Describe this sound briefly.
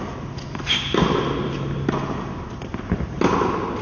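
Tennis ball struck by rackets and bouncing on an indoor hard court during a rally.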